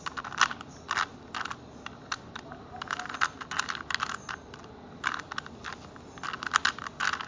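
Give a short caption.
Plastic 3x3 Rubik's cube being turned by hand: quick runs of clicking and scraping as the layers snap round, with short pauses between runs of turns.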